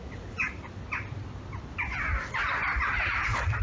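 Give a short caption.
Harsh calls of a crow-family bird.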